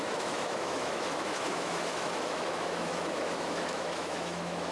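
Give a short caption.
Boat engine humming steadily over the rush of surf and wind.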